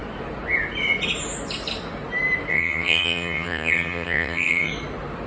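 A bird chirping: a string of short, quick notes that bend in pitch, starting about a second in and stopping near the end, over a steady low background hum.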